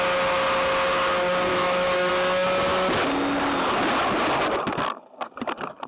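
Onboard sound of a hand-launched RC fixed-wing plane's motor and propeller running at a steady high whine, with wind rushing over the microphone. A little past three seconds in the pitch drops, and about five seconds in the sound cuts off suddenly as the plane comes down in soft ground with a prop strike, followed by a few short knocks and rustles.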